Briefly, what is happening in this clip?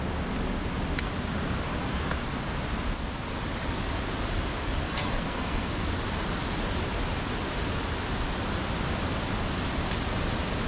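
Steady rush of water at a cascading stream waterfall, an even roar with no change, with a few faint clicks over it.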